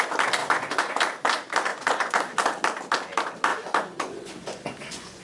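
A small group applauding by hand, the clapping thinning out and dying away about three and a half to four and a half seconds in.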